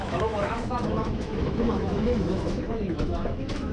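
Indistinct voices of people talking, over a steady low hum and rumble, with a few short sharp clicks.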